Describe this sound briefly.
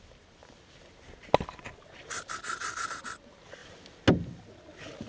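Aerosol bug spray hissing from the can in a few short bursts.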